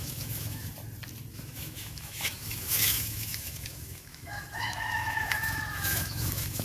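A rooster crows once, a single held call of about a second and a half starting a little past halfway.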